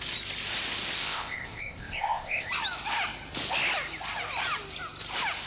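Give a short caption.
A group of chimpanzees screaming in alarm, many loud overlapping calls rising and falling in pitch.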